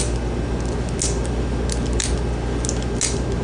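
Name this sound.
finger snap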